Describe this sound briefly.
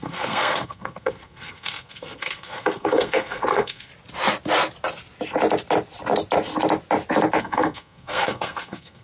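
Scissors snipping and upholstery fabric being pulled and torn off a chair seat's plywood base: irregular crisp snips, clicks and rustles.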